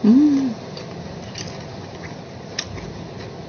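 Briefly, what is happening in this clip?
Person eating raw cucumber slices.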